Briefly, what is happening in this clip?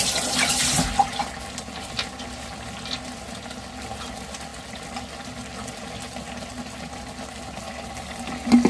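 Ramen boiling in a glass saucepan and saury simmering in a small pan on an electric cooktop: a steady bubbling hiss over a low, even hum.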